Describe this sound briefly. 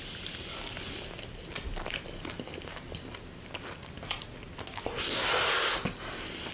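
A person biting and chewing pizza close to the microphone.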